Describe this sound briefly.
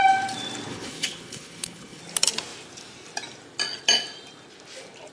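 A metal spoon and chopsticks clinking and scraping against a ceramic bowl of noodles in broth, in many short, irregular clicks.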